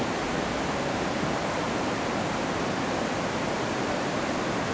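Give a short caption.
Loud, steady rush of floodwater from a river in spate, an even noise that doesn't let up.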